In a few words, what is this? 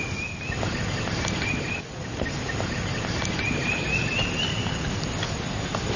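animal call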